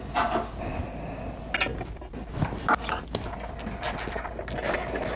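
Small metal clicks and clinks of bolts and a socket being handled as a generator's end cover is bolted back on, with a quicker run of bright metallic clinking near the end.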